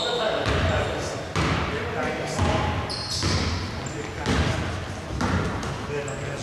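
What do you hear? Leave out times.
A basketball being dribbled and bounced on a hardwood court in a large, nearly empty hall, the bounces echoing.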